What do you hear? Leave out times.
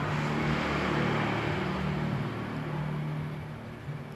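A road vehicle passing by.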